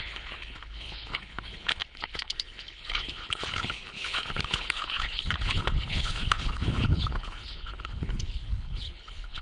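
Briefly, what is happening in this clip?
Sheep bleating in a pen, mixed with the rustling, knocks and clicks of a handheld camera being carried and handled.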